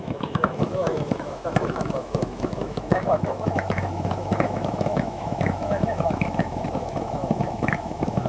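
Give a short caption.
Footballs being juggled and kicked by many players: a stream of irregular soft thumps of ball on foot, under a background of indistinct voices talking.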